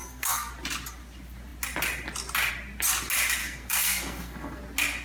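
Epee fencing bout: about eight sharp metallic clinks and taps at irregular intervals, from steel epee blades meeting and feet striking the floor.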